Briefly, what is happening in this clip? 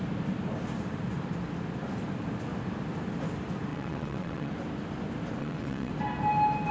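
Metro train approaching through the tunnel into an underground station: a steady low rumble.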